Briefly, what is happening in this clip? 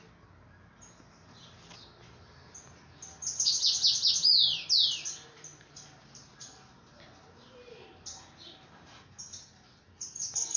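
Caged bananaquit (sibite) singing: bouts of high, thin, rapid notes, each phrase running into quick descending slurs.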